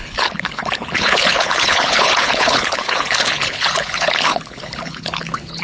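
Water splashing and trickling as a plastic toy vehicle is swished and dipped by hand in muddy water to rinse off mud, with water dribbling off it. The splashing is busiest from about half a second in until about four and a half seconds, then eases off.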